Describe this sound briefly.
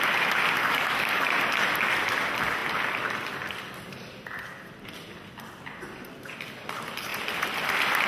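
Audience applauding in a hall.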